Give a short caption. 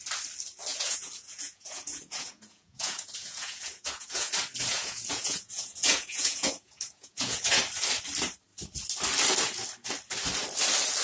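Plastic courier mailer being torn open and handled, with irregular crinkling and crackling of the plastic as the shoebox wrapped in plastic film is pulled out.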